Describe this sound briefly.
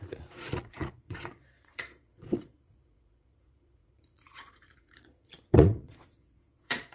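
Plastic cup and jug handled on a kitchen counter: a string of small knocks and rustles.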